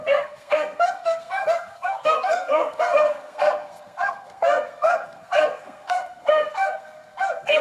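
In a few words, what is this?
beagle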